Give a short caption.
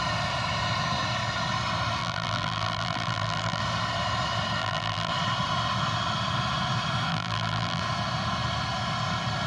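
HAWE grain overloading wagon unloading through its auger into a truck trailer, driven by its tractor's engine: a steady mechanical drone with a layered whine.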